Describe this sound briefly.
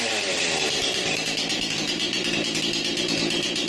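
Craftsman S205 46 cc two-stroke chainsaw engine just after a cold start.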